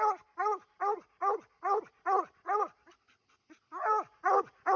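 Black and tan coonhound barking treed at the base of a tree, a quick run of short chop barks, about two or three a second, each rising and falling in pitch. The barking breaks off for about a second past the middle, then three more barks follow. This is the hound's tree bark, saying the raccoon is up the tree.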